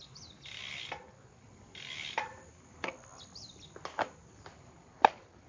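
Road bicycle in motion: a scattered run of sharp clicks and knocks from the bike, the loudest a little past five seconds in, with two short hissing rushes of air near the start and faint bird chirps.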